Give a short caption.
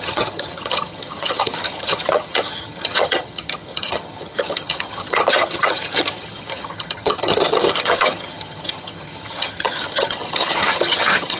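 Sheet-metal parts of a paraffin heater's burner assembly scraping, clicking and knocking irregularly as the cover and wick holder are wiggled loose and lifted off the heater.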